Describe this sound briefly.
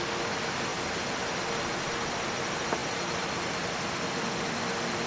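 Steady rushing hiss of a shallow mountain river flowing over stones.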